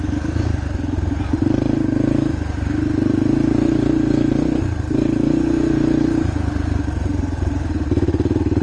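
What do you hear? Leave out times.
Yamaha TTR230 dirt bike's single-cylinder four-stroke engine running under load on the trail.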